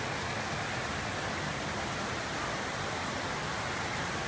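Indoor standing-wave surf machine: a thin sheet of pumped water rushing up its padded slope in a steady, even roar.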